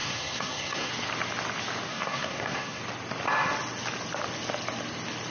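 A slotted spoon stirring cooked penne coated in a mayonnaise-based deviled egg filling in a bowl: a steady wet mixing noise with small clicks of the spoon against the bowl, and one louder knock about halfway through.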